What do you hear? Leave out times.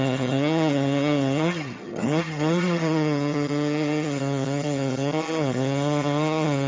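Husqvarna 395XP two-stroke chainsaw running at full throttle, its chain cutting through a large trembesi (rain tree) log.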